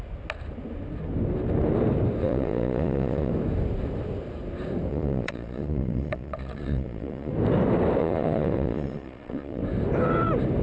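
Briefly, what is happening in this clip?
Wind buffeting the microphone of a handheld action camera during a paraglider flight.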